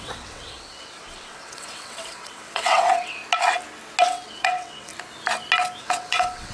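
Wooden spoon scraping and knocking tomato sauce out of a pan into a ceramic bowl: a string of about eight sharp knocks, each ringing briefly, starting about two and a half seconds in.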